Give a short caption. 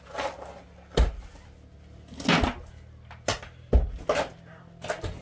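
A run of irregular knocks and clatters of hard objects being handled and set down, about a dozen of them at uneven intervals.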